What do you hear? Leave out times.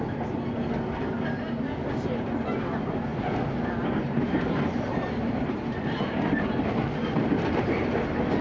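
Steady running noise heard inside a JR West Series 115 electric train car moving at speed.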